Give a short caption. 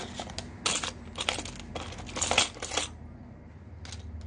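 Loose metal keys, key rings, coins and small hardware clinking and jingling as a hand rummages through them in a plastic basket, a string of irregular clinks.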